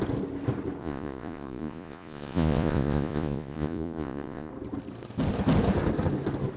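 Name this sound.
thunderstorm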